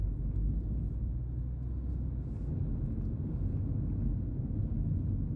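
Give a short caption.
Steady low rumble of a car's engine and road noise, heard from inside the moving car's cabin.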